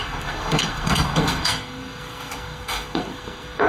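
Clicks and light metallic clinks of layout tools in a steel tool-chest drawer as a Woodpeckers square is lifted out, then a couple of sharp knocks near the end as it is handled at the bench.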